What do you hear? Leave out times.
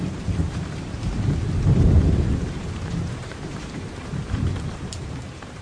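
Outdoor rain ambience.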